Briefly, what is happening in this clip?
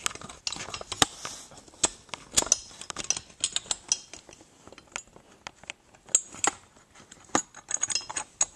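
Metal clicks, clinks and rattles, irregular and nearly continuous, as hands handle and adjust the metal hardware of a drum throne and an antenna mounting bracket, with a few brief pauses.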